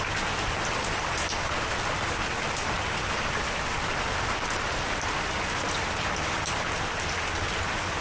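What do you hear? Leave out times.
Steady rain with many scattered sharp drop ticks over an even hiss, unchanging throughout.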